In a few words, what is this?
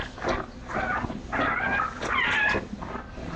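puppy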